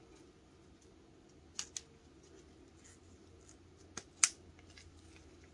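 Hard plastic pieces of a Bibendum keychain puzzle clicking against each other as they are slid and pressed together: a quick pair of sharp clicks about one and a half seconds in, another pair about four seconds in, the second of these the loudest, with faint ticks between.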